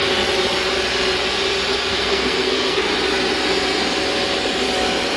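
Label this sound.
robot vacuum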